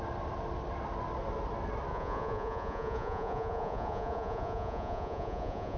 Heide, Dresden, Deutschland - Wolf, Wölfe Heulen!?
ein wirklich beeindruckendes Wolfs-singen, mit jungen Wölfen, wie erklärt wurde.
das tonschnipsel ist original, ohne bearbeitungen. man hört schön den regen. ist vom jörg "düse" düsterhöft er ist begeisterter hobbyornithologe und hat das quasi "mitgenommen" als beifang. dresdner heide, zw. langebrück/radeberg, gehört ri. radeberg/arnsdorf. ende märz um sechse :-)